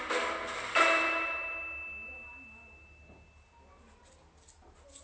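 A glockenspiel-like chime tune of struck, bell-like notes. About a second in it ends on a louder note that rings on and fades away over the next few seconds. Two faint clicks follow near the end.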